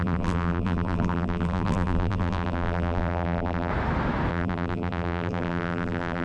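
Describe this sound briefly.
Steady road traffic noise, a low even rumble with no single vehicle standing out.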